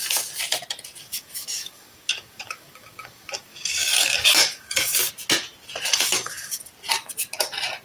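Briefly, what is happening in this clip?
Scissors cutting through thin plastic from a PET bottle: quiet, irregular snips and scratchy rasping of the plastic, coming in short runs with pauses between.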